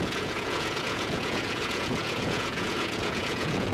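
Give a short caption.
The left engine of an Ilyushin Il-14T, a Shvetsov ASh-82T fourteen-cylinder radial piston engine, running steadily and loudly with no change in speed.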